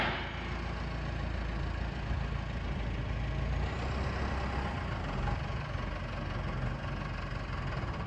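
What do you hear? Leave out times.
Matbro telehandler's diesel engine running steadily, its note shifting now and then as the machine moves.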